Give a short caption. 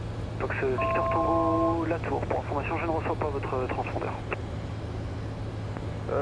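Robin DR400 light aircraft's piston engine and propeller droning steadily in the cockpit in flight, one even low hum with no change in power.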